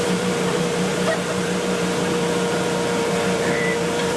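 Motorboat engine running at a steady pitch at towing speed, over the rush of the wake and wind.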